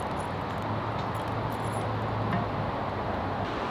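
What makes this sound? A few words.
cooking pot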